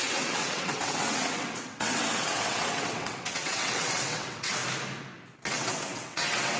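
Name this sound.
adhesive tape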